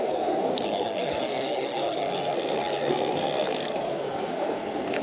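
A fly reel clicking in a fast, even run of ratchet clicks for about three seconds, starting about half a second in, over the steady rush of a fast river.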